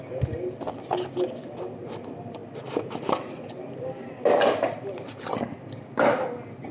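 A knife slitting the seal of a cardboard trading-card box, then the box being opened and handled: scattered light clicks and scrapes, with two louder scraping rustles about four and a half and six and a half seconds in.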